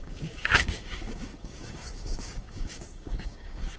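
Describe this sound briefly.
Footsteps scuffing and crunching along a dirt track.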